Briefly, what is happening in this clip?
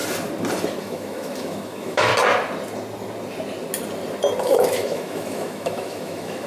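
A blender jug of thick green smoothie is tipped and poured into a glass mason-jar mug, with a series of knocks and clinks as the jug and glass are handled.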